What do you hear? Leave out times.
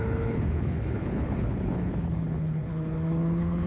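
Motorcycle engine running under way on a ride.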